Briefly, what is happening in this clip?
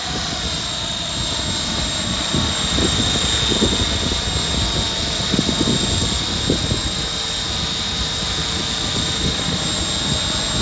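Align T-REX 500 electric RC helicopter flying: its motor and rotors make a steady high whine over a whirring rush. Irregular low thumps of wind buffet the microphone.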